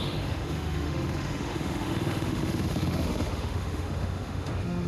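Busy street traffic with engines running at a steady level.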